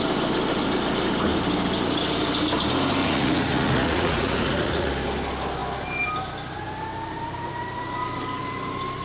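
Car engine running and the car pulling away, swelling to its loudest about two and a half to three and a half seconds in and then fading into the distance. Near the end a faint high tone slowly rises and falls.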